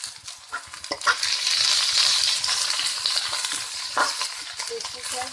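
Shredded vegetables sizzling in hot oil in a kadhai while a metal spatula stirs and tosses them, with sharp clicks of the spatula against the pan. The sizzle swells about one and a half seconds in.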